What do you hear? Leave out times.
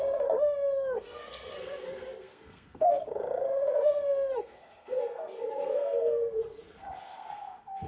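Ringneck dove (Barbary dove) giving its nest call to its mate.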